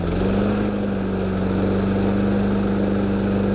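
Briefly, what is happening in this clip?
Single-cylinder Kawasaki FJ180V walk-behind mower engine starting just after the opening and running steadily.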